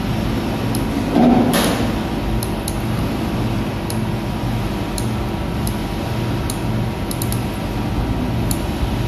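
Computer mouse buttons clicking now and then at an irregular pace while drawing with the mouse, with one brief louder bump about a second in.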